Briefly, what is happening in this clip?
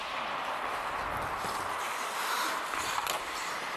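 Ice hockey play from a skating referee's helmet microphone: skate blades scraping the ice and air rushing past the mic, with sharp clicks of sticks and puck.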